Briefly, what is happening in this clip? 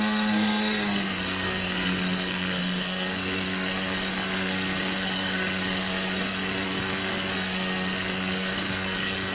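Electric motor and propeller of a HobbyZone Champ RC plane whining steadily in flight, heard close up from the plane itself.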